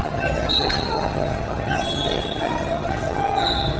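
Short, shrill referee whistle blasts from the wrestling mats, three of them, the loudest coming with a sharp hit just under a second in, over the shouting of coaches and spectators in a large, echoing gym hall.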